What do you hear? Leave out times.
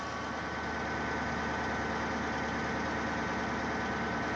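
550-horsepower Caterpillar diesel engine of a tub grinder starting: a faint hum.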